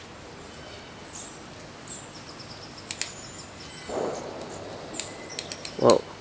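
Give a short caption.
Small woodland birds chirping with short high calls, with a scattering of sharp taps from a downy woodpecker pecking at pine bark.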